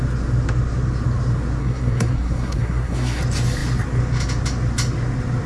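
Steady low background hum, with a few faint, light clicks and taps from a thin applicator stick and a small plastic cup being handled, starting about two seconds in.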